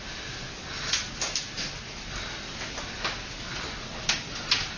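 Storm wind from a nearby tornado rushing steadily, with several sharp knocks and clatters.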